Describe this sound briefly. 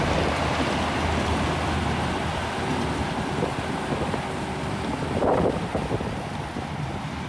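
Tracked rice combine harvester working in the field: its diesel engine running steadily under the clatter of the cutting and threshing works.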